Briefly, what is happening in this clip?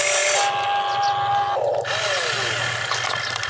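RC excavator's electric motors whining steadily as the boom, arm and bucket move, the pitch and tone shifting each time a new motion starts, with a few short falling glides.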